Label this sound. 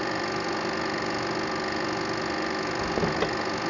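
film projector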